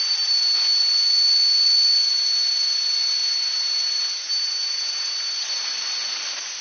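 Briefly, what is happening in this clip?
Homemade CNC router running just after a cut.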